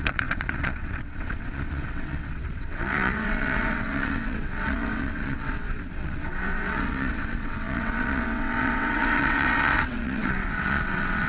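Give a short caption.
Rally-prepared 1991 Honda CRX's twin-cam ZC four-cylinder engine running hard at speed on a gravel stage, over a steady roar of tyres on gravel.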